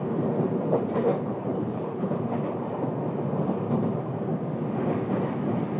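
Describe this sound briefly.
Running noise of a JR West 227 series electric train heard from inside the passenger car: wheels rumbling on the rails with scattered clicks over rail joints.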